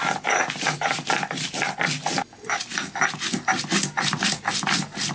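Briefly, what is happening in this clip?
Stone roller rubbed rapidly back and forth on a stone grinding slab (Bengali shil-nora), crushing seeds and dried red chillies into a wet paste.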